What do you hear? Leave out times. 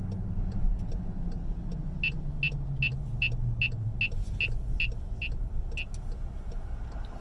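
Car engine and tyre rumble heard from inside the cabin, its pitch falling as the car slows to a stop.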